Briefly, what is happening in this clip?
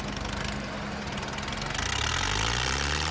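Tractor diesel engines, a Mahindra Arjun 555 DI and a John Deere 5310, working under heavy load against each other in a tug-of-war.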